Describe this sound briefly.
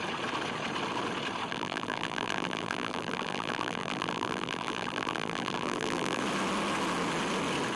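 Tamiya Wild Willy 2 RC truck running over stone paving, heard from the onboard camera: a steady loud mechanical drone whose pitch rises and falls as the throttle changes.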